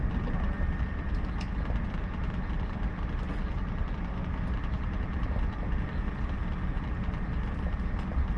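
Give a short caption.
JNR 113 series electric train heard from inside the carriage while running at speed: a steady low running noise of wheels on rail.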